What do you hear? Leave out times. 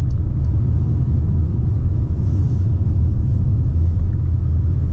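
Steady low rumble of road and engine noise inside the cabin of a Mercedes-Benz A200 (W177) cruising at highway speed.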